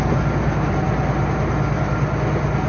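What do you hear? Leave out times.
Big rig truck cab at highway speed.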